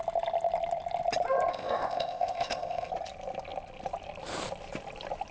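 Red berry compote streaming from the chrome tap of a glass drink dispenser into a drinking glass: a thin pouring trickle with a steady tone as the glass fills.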